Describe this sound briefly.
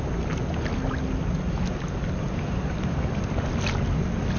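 Kayak paddling on choppy open water: water sloshing and lapping around the hull, with a few short paddle splashes.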